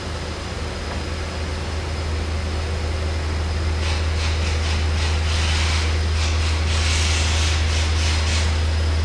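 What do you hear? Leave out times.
ESCO PM III 1530 abrasive-wire CNC profile saw running as it cuts a dense polyisocyanurate foam block, a steady low machine hum that slowly swells and eases.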